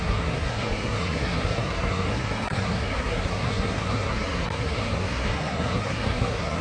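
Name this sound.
dam spillway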